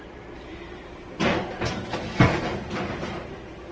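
Oven door being opened and a metal roasting pan of caramel popcorn put into the oven: a few clunks and clatters starting about one and a half seconds in, the sharpest about a second later.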